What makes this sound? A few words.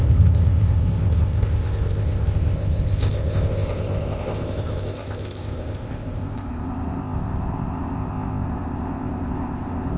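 motorcycle engine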